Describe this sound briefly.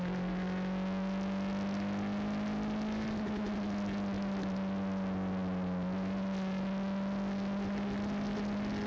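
Formula F1600 race car's four-cylinder engine running hard near 6000 rpm, heard from the onboard camera, with wind and road noise. The engine note holds a nearly steady pitch and dips briefly at each of several upshifts while the car accelerates down the straight.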